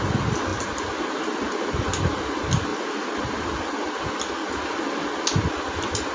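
Mukbang eating sounds: scattered small clicks and smacks from people eating curry and luchi by hand, with a few dull low thumps, over a steady fan-like hiss.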